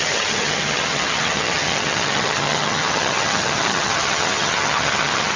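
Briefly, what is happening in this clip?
Several model trains running at once on a multi-level layout: a steady whirring rush of small motors and metal wheels on rails, with no clear breaks.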